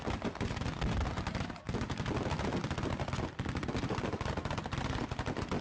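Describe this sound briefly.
Ground-level firecrackers going off in a dense, rapid barrage of bangs that merge into a continuous crackle.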